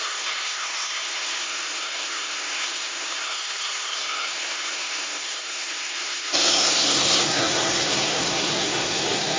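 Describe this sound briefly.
Table saw running steadily with a motor whine while wood is fed through the blade along the fence.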